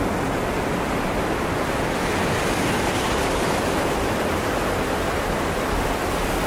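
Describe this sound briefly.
Sea waves washing on a shore.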